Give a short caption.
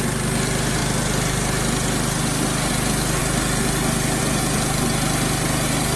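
Engine of a Clarke model 50 portable bandsaw mill running steadily under load while its band blade saws through a white pine log.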